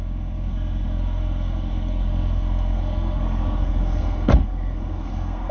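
A single sharp thump about four and a half seconds in as the boot lid (tailgate) of a 2019 Toyota Yaris hybrid is shut, over a steady low rumble.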